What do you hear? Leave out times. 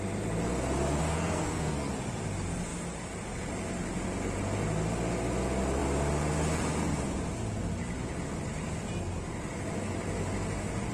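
Passenger jeepney's diesel engine pulling away and speeding up.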